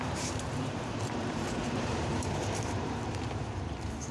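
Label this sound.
trowel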